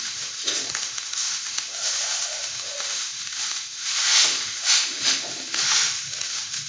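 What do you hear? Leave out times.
Fried rice sizzling in a wok on a gas burner while a spatula stirs and tosses it, with sharp scrapes and knocks of the spatula against the pan now and then.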